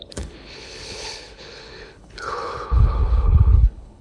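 A person breathing out near the microphone: a soft breathy exhale, then a heavier one about two and a half seconds in whose air hits the microphone as a loud low rumble for about a second.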